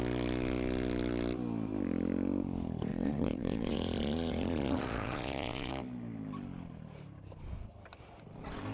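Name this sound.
motorcycle engine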